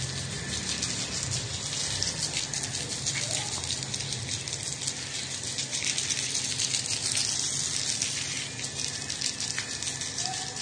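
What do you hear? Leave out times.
Water spraying from a garden hose onto wet, muddy soil: a steady hiss of spray and splashing, keeping on without a break.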